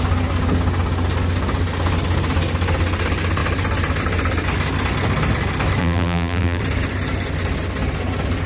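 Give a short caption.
Diesel locomotive engine running with a steady low drone, heard close by from the locomotive itself.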